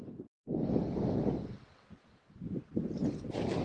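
Wind buffeting the microphone in uneven gusts, with a brief dead silence about half a second in.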